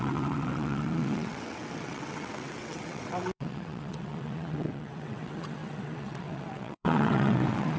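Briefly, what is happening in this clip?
Aston Martin DBX prototype's engine running at low speed, steady and low.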